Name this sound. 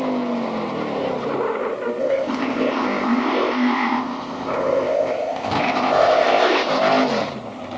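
racing engine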